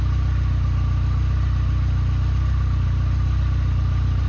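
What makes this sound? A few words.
car engine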